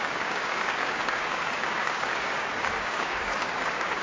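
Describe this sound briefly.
Large concert audience applauding.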